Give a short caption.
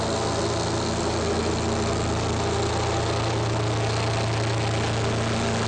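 John Deere 1025R compact tractor's three-cylinder diesel engine running at a steady, even speed.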